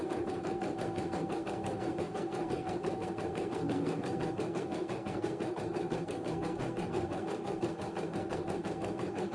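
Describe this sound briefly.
CNY portable computerized embroidery machine stitching a design: rapid, even needle strokes over a steady motor hum, running without a break.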